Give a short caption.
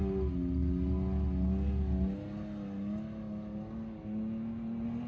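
Pickup truck engine pulling through soft dune sand, its revs rising and falling.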